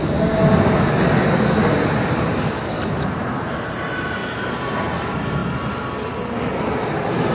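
Ambient gallery sound: indistinct murmur of distant visitors' voices over a steady rumble of room noise.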